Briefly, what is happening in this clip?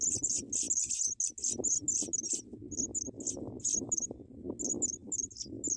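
African pipit nestlings begging: rapid runs of thin, very high-pitched calls in irregular bursts, over soft rustling in the grass nest.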